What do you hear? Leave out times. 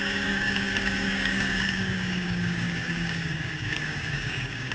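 Polaris XLT Special snowmobile's two-stroke engine running at speed.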